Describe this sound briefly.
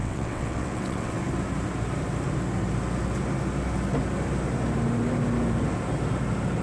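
Cars and scooters driving through a flooded street in heavy rain: a steady rush of rain and water with engines running.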